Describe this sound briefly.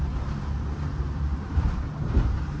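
Catamaran under way: its engine runs with a steady low hum, while wind blows across the microphone and water rushes along the hull. A few short thumps and splashes come from the waves.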